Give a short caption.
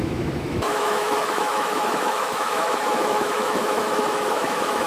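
Wood lathe and workshop machinery running steadily.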